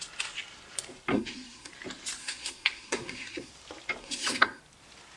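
Irregular metallic clinks and knocks of a wrench and socket working the spring-plate bolts of a Jaguar XJ front suspension, the loudest a sharp knock about a second in.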